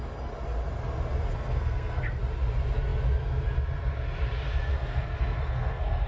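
Boeing 737 jet engines at takeoff power during the takeoff roll: a deep, steady rumble with a faint high whine, getting slightly louder over the last few seconds.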